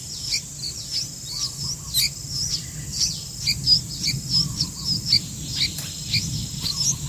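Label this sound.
bulbul chicks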